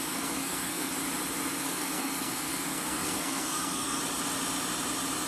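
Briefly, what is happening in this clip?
Wood-Mizer LT35 portable bandsaw mill running steadily, its engine driving the band blade through a wide log.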